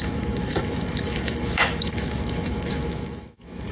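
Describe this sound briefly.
Two metal forks shredding braised pot roast beef in its gravy: soft wet squishing, with sharp clinks of the forks against the pan scattered throughout, over a steady background hiss.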